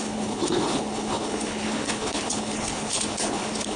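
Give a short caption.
Small metal strips, bolts and nuts of a toy robot construction kit clicking and clinking as they are handled and fitted together.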